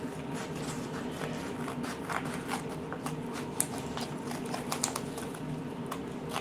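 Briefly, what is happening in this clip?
Wallpaper rustling and crinkling in short crackles as it is handled around a cardboard cover.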